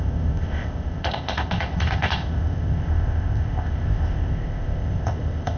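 Typing on a computer keyboard, entering a number into a spreadsheet: a quick run of about ten keystrokes a little over half a second in, then a few single clicks near the end, over a low steady hum.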